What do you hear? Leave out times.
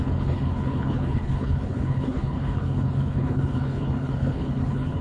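Shimabara Railway diesel railcar running along the line, heard from on board.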